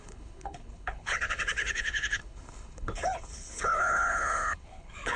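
A run of about five high, wavering, goat-like bleats and squealing cries, some gliding in pitch and the longest trembling for about a second.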